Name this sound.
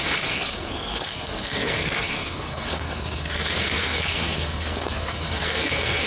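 leaf raking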